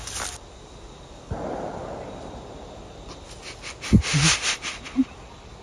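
A single sharp bang about three and a half seconds in, much louder than anything else, followed by a short laugh.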